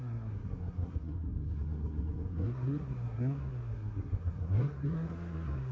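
Polaris mountain snowmobile's two-stroke engine idling, revved in several short throttle blips that rise and fall back, used to set the track into a side hill.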